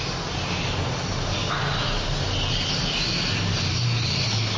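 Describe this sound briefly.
Swiftlets twittering with rapid, high chirps that repeat over and over, over a low hum.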